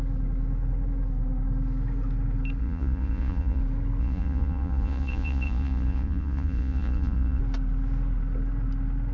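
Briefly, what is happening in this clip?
Small boat's outboard motor running steadily at low speed, a constant low hum.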